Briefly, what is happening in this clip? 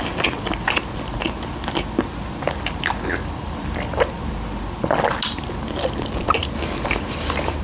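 Close-miked mukbang eating sounds: chewing and biting food, with irregular wet mouth clicks and smacks.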